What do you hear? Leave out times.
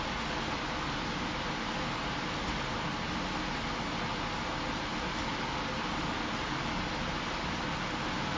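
Steady background hiss of room noise.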